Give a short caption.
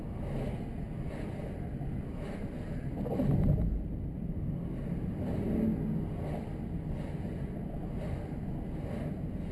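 Steady road and engine noise of a car driving at speed, heard from inside the cabin, with a low rumble from the tyres.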